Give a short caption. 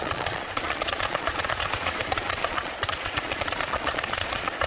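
Fireworks display.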